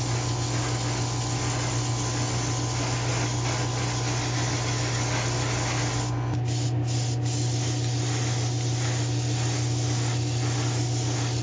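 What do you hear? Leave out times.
Gravity-feed airbrush spraying 2K urethane clear coat, a steady hiss that breaks off briefly a few times, over a steady low hum.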